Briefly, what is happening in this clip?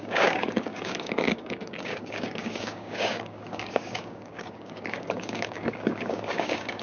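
Pink butcher paper crinkling and rustling with irregular sharp crackles as it is folded and pulled tight around a smoked brisket, over a faint steady low hum.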